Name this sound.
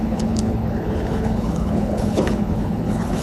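book pages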